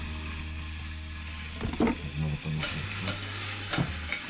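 Beef tail pieces sizzling as they fry in an Afghan kazan, with a spatula stirring them and knocking and scraping against the pot; the sharpest knock comes about two seconds in.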